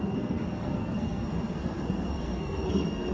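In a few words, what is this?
tram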